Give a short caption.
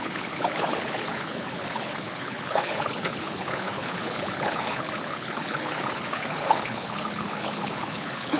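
Floodwater rushing and sloshing steadily after heavy rain, with a few sharp splashes at irregular times.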